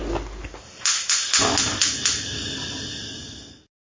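Six sharp clicks in quick, even succession, about a quarter of a second apart, followed by a faint ringing tail that fades away.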